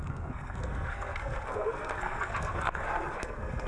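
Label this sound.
underwater water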